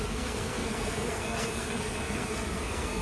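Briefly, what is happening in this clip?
Steady hum of a honeybee colony, many bees buzzing over the comb of an opened hive.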